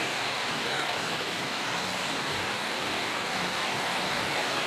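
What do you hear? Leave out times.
Heavy rain in a steady, loud downpour, with runoff streaming off a roof edge.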